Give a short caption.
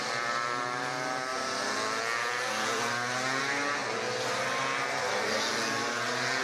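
Several classic two-stroke racing motorcycles revving hard one after another, many engine notes overlapping and rising and falling in pitch as the bikes accelerate past.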